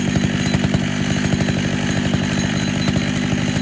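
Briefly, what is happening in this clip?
Two-stroke chainsaw mounted in a chainsaw mill, running steadily while it is tuned.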